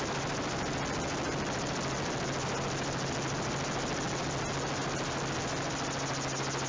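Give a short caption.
Helicopter in flight, a steady drone of rotor and turbine with a constant low hum and rushing wind, heard from aboard the camera helicopter.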